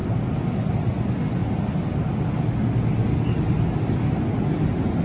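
Steady low rumble of supermarket background noise along the refrigerated display cases, even in level throughout.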